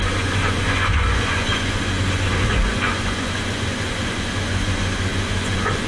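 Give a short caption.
CAT 345C UHD demolition excavator heard from inside its cab: the diesel engine and hydraulics running steadily as the Atlas Copco CC 4700 scrap shear works scrap, with occasional knocks and clanks.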